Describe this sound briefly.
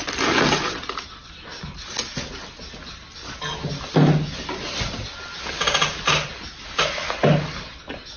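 Crinkling and rustling of a thin plastic food wrapper handled while eating a packaged mame daifuku, coming in irregular bursts.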